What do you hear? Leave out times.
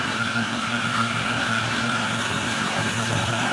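Steyr 8130 Turbo tractor's diesel engine running as the tractor drives closer and past, getting louder to a peak.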